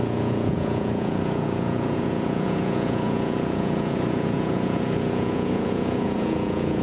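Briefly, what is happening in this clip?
Hydrodyne ski boat's big V8 inboard engine running at a steady speed, its pitch holding level.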